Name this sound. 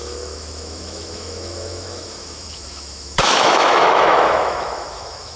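revolver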